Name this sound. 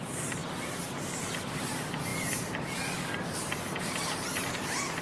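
ambience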